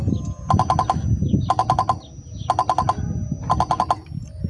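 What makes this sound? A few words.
crossing bell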